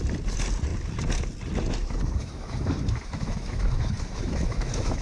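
Giant Glory downhill mountain bike riding fast over a dirt and leaf-covered forest trail: tyres rolling over roots and stones with frequent knocks and rattles from the bike, and wind buffeting the camera's microphone.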